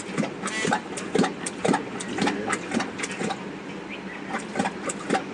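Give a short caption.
An Asiatic lion lapping water from a stone tank.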